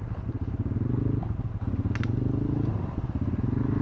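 CFMoto ATV's single-cylinder engine working through deep mud, revving up and easing off a couple of times, with a sharp click about two seconds in.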